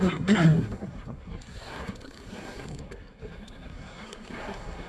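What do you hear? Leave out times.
Wind buffeting the microphone and water slapping against an inflatable boat, with a man's wordless vocal sounds at intervals while he strains at a bent spinning rod against a hooked tuna.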